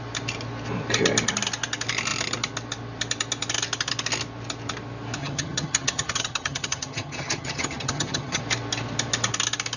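Rapid ratchet clicking from a homemade mainspring let-down winder in runs, with short breaks about four and a half and nine and a half seconds in, as the handle is turned to let a Seikosha clock's strike mainspring unwind slowly. The old spring is being coaxed, as it may not have been unwound for years.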